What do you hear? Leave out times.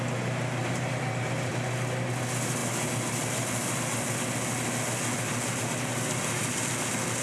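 Massey Ferguson 2640 tractor's diesel engine running steadily under load, driving a Kidd single-chop forage harvester that chops grass and blows it into a silage trailer.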